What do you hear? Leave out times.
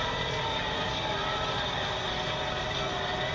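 Deutz 7250 tractor running steadily under load while ploughing, a low rumble with a whine that slowly wavers in pitch.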